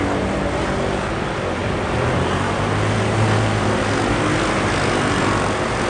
National Sports Complex Station - Traffic noise
Traffic noise, Sony ECM-MS907, Sony Hi-MD MZ-RH1
高雄市 (Kaohsiung City), 中華民國, 25 February 2012, ~19:00